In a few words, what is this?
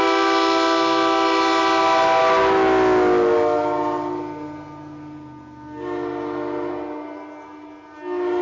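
air horn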